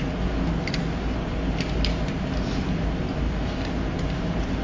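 Nylon harness straps and metal buckles of a Stryker stair chair being pulled and adjusted, giving several small sharp clicks and rattles over a steady low hum.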